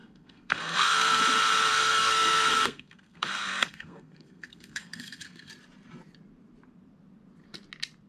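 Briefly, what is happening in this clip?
Cordless drill with a small 5/64-inch bit drilling out the base rivet of a Hot Wheels die-cast car to take it apart.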